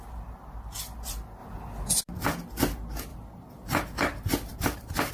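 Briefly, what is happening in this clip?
Chef's knife slicing red and green chili peppers into thin strips on a wooden cutting board.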